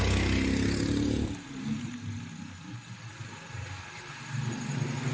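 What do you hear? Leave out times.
Motorcycle running along a road, heard from the rider's seat.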